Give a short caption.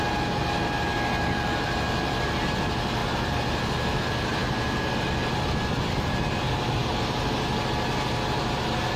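A fire engine's motor running steadily at constant speed to drive its pump for the charged hoses. A low rumble sits underneath, and a few steady tones hold above it.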